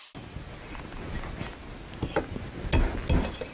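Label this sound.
angle grinder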